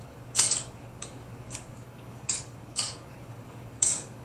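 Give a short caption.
Close-miked eating of sauce-coated shrimp.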